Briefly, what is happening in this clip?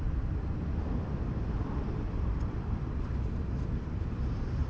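Yamaha Cygnus 125 scooter riding in traffic: engine and road rumble with wind on the microphone.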